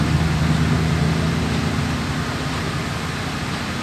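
Steady low background hum with hiss, room noise of the kind a fan or air conditioner makes, slowly getting quieter.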